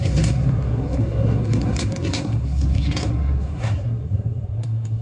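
Scattered light clicks and taps from handling the laptop's hinge area and glue, over a low steady hum; the clicks thin out after about four seconds.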